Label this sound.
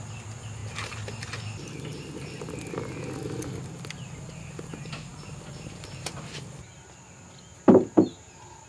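mortar and pestle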